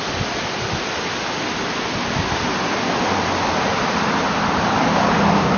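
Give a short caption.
Steady rush of the flood-swollen Winooski River churning through rapids below the bridge.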